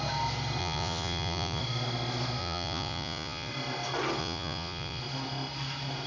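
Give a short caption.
CNC EPS foam cutting machine running.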